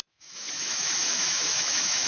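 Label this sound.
static noise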